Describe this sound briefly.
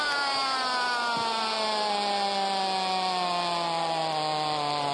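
A Spanish-language football commentator's drawn-out goal cry: a falling call.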